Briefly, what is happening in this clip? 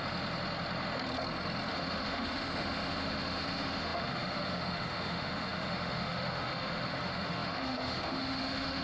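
2008 John Deere 310SJ backhoe's four-cylinder diesel engine idling steadily.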